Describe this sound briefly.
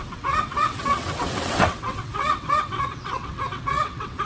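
A flock of domestic poultry calling.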